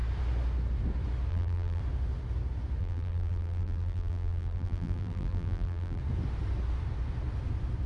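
Ilver 34 Thesi motorboat underway: the steady low drone of its engine with a hiss of wind on the microphone and water along the hull.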